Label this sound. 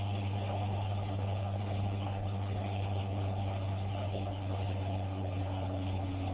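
motorcycle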